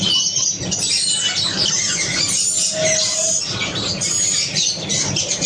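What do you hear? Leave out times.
Many birds chirping at once in a dense, continuous chorus of overlapping high-pitched chirps and twitters, with a few short lower calls standing out now and then.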